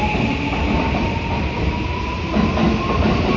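Electric train sounds at a station platform: a thin whine that slowly rises in pitch over a low rumble.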